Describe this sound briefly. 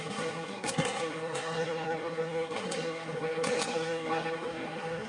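Sparse, irregular computer keyboard keystrokes over a steady electrical hum.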